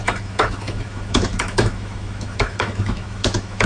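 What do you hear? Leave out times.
Typing on a computer keyboard.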